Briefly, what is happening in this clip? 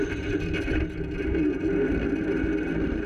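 Cross-country rally car's engine running hard on a dirt track, its pitch rising and falling as it revs up and drops back through gear changes.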